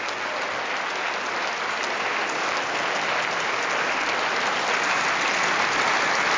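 Applause from members of parliament seated in a large plenary chamber: dense, steady clapping that grows slowly louder.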